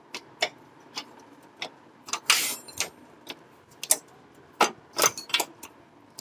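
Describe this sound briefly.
Irregular sharp metallic clicks and taps.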